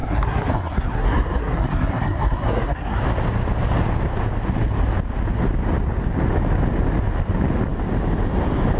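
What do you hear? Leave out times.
2013 Honda CB1100's air-cooled inline-four engine running steadily at road speed, mixed with wind rushing over the bike-mounted microphone.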